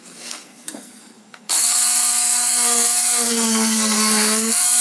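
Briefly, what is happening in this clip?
A small hand-held electric driver, used as a string winder, turns a guitar tuning post to wind on a new string.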